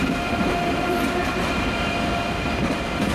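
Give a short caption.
Electric passenger trains moving slowly over station pointwork: a steady electric whine with the rumble of running gear, and a few brief high wheel squeals.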